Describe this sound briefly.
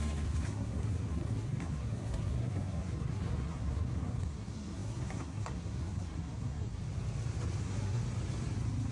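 Street traffic going past: a steady low rumble.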